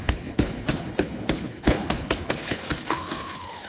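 Fireworks going off in a rapid series of sharp bangs, about three to four a second, with a louder bang near the end. A short whistle that bends down in pitch sounds in the second half.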